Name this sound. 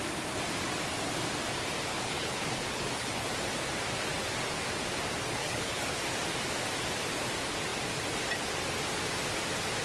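stream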